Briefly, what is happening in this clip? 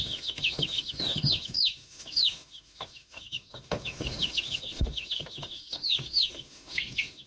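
A brood of young chicks peeping, many short high chirps overlapping almost without a break, easing off briefly a few times. Scattered light taps sound among the peeps.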